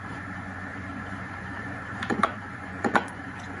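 Two pairs of short clicks from a computer mouse button as menu items are selected, about two and a quarter and three seconds in, over a low steady hum.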